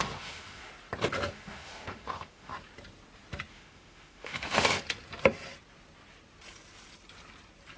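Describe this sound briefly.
Kitchen handling sounds: plastic food packs and a cardboard box being handled.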